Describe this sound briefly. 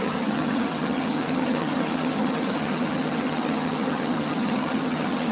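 Whitewater of the York River rushing down rock chutes, a steady, even rush.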